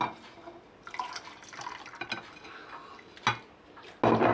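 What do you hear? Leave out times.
Metal spoon scraping and clicking against a sieve as soft boiled pumpkin is pressed through it, in many small irregular strokes.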